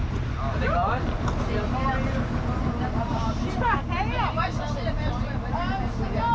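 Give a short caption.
Engine of an open-sided safari truck running steadily.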